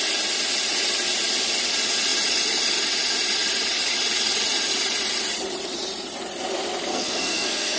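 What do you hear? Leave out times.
Bench drill press running a hollow core bit down through a block of stone under a jet of cooling water.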